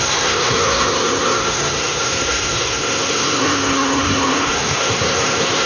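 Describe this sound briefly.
Tormach 1100M CNC mill cutting an aluminium plate: the spindle and end mill run under a steady hiss.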